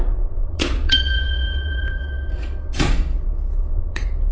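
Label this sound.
ding sound effect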